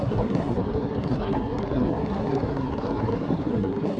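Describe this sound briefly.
Steady wind and road rumble picked up by a camera mounted on a road bike while riding.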